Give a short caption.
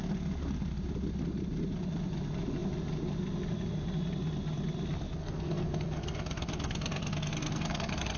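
2005 Harley-Davidson Softail Springer Classic's Twin Cam 88B V-twin engine running steadily while riding.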